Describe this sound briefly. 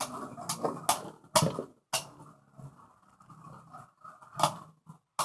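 Two Beyblade Burst spinning tops whirring and rattling across the plastic floor of a Beyblade Burst stadium, with sharp clacks each time they hit each other or the wall.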